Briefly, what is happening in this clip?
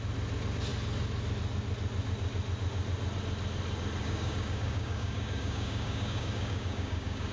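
Norfolk Southern GE diesel locomotives, an ES40DC leading Dash 9s, rumbling with a steady low throb as they approach and pass slowly.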